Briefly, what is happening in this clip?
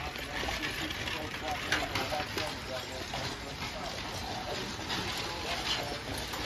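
A horse-drawn stagecoach passing close by on a dirt street: irregular hoof clops and the clatter of its wooden-spoked wheels and coach body.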